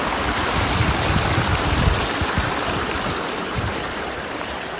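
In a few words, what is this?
stream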